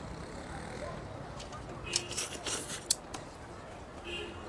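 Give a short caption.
Eating at a restaurant table.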